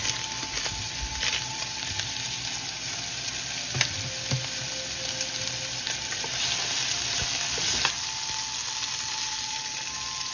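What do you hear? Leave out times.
Chicken thigh pieces sizzling as they fry in a stainless steel saucepan.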